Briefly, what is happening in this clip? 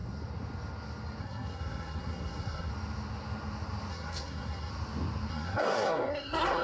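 Union Pacific diesel freight locomotives approaching with a steady, building engine rumble.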